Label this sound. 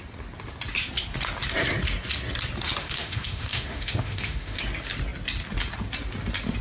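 dog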